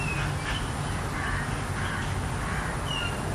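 Birds calling over a steady outdoor hiss and low rumble: several short high chirps and some harsher, caw-like calls.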